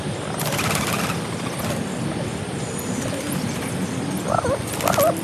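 Rock pigeons: a flutter of wings about half a second in and again about four and a half seconds in, with a low drawn-out coo and two short curving calls near the end, over a steady low background hum.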